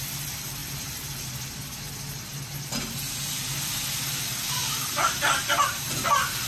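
Chopped ripe pumpkin sizzling gently in hot oil and spice paste in a kadhai. A few short, louder sounds come about four and a half to six seconds in.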